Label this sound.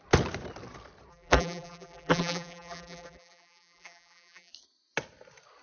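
knocking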